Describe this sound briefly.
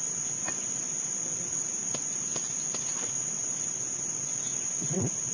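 Steady, high-pitched chorus of insects, faint, with a few short faint voices and light clicks scattered through it.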